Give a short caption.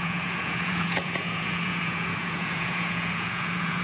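Jet engines of a four-engined Airbus A340 running steadily as it rolls along the runway: an even rushing whine with a low hum underneath.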